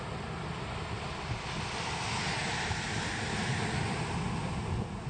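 Wind buffeting the microphone as a steady rumble, with a rushing noise that swells up about one and a half seconds in and fades again a couple of seconds later.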